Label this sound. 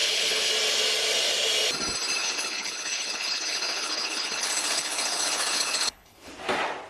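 concrete saw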